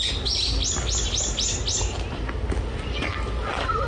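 A small songbird singing a quick run of about six high notes, each sliding downward, over the first two seconds. A couple of soft knocks follow near the end.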